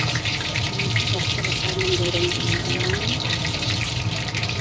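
Hot oil sizzling and crackling steadily in a wok as shrimp spring rolls deep-fry, with a steady low hum underneath.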